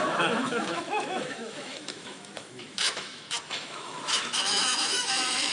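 Laughter fading out, then two sharp metallic clicks about half a second apart from a small safe's lock as it is cracked open by ear. Voices come back in near the end.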